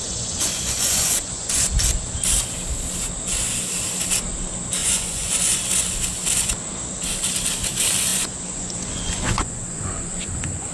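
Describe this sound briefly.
Aerosol penetrating spray hissing onto corroded battery terminals in a series of short and longer squirts.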